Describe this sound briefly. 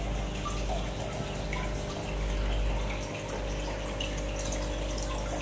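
Aquarium water trickling and dripping with small bubbling ticks from the tank's aeration, over a steady low hum from the pump.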